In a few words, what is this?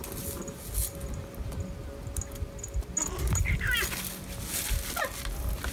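pet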